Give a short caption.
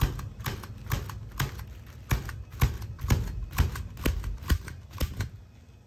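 Hand stapler clacking shut again and again as it fastens the seam of reflective bubble-wrap duct insulation.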